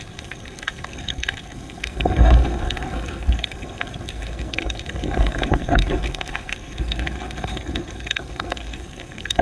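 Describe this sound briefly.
Muffled underwater sound picked up through a camera housing on a baited seabed rig: uneven low thumps and surges of water with many scattered small clicks and knocks as the bait sways.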